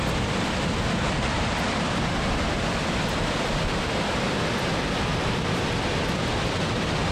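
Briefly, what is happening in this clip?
Steady rush of Burney Falls, a tall waterfall pouring into its pool, mixed with water running over the rocks in the shallows.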